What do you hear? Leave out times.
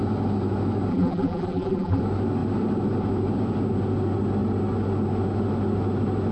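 Steady drone of a Diamond DA40's piston engine and propeller heard from inside the cockpit in flight.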